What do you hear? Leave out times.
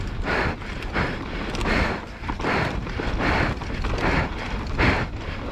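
Downhill mountain bike running fast down a dirt trail, heard from a rider-mounted camera.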